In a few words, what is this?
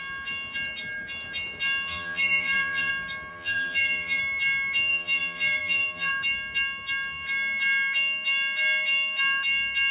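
crossing bell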